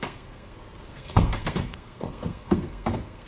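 Several knocks and bumps as a wooden overhead cabinet is handled and pressed into place against a van's ceiling. The loudest knock comes about one and a half seconds in, with a few smaller ones after it.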